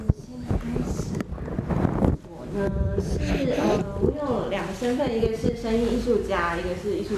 社會住宅D區居民聚會 - 親子聚會